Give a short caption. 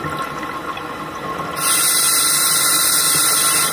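Scuba regulator breathing heard underwater.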